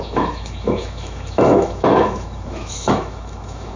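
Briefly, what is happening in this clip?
Australian king parrot feeding on privet berries.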